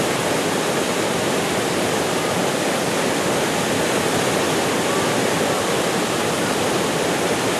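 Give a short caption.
Waterfall cascading down rocks: a steady, even rush of falling water.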